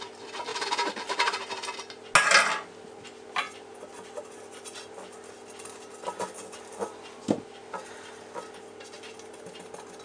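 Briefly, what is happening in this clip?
Silicone pastry brush rubbing grease around the inside of a fluted metal torte pan: soft scraping and brushing on the metal.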